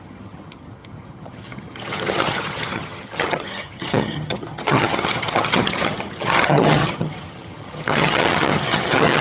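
Rustling and light knocks of objects being handled on a table, in several bursts a second or two long with a few sharp clicks among them.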